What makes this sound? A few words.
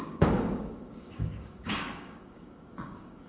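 tennis ball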